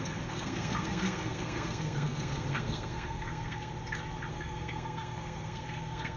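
Lego 60051 high-speed passenger train running on plastic track: a low steady whir from its Power Functions train motor, with light, irregular clicks and ticks from the wheels crossing the track joints and switch points.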